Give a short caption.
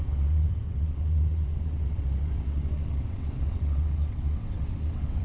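A continuous low rumble from a vehicle, with voices in the background.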